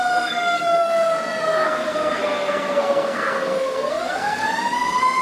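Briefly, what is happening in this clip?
Fire engine siren wailing as the truck responds to a call.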